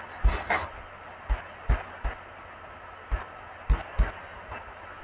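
Scattered clicks and light knocks, about ten at irregular spacing, from a computer mouse and keyboard being worked at a desk.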